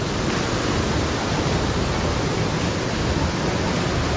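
Steady rush of a mountain stream's cascading water, an even hiss with no let-up.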